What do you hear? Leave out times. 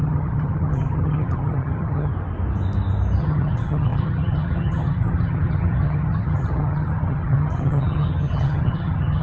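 Songbirds chirping, with several quick repeated trills, over a steady low hum.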